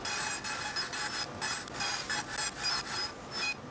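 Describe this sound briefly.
Bandsaw resawing an oak board.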